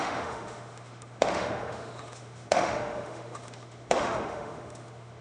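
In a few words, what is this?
hammer blows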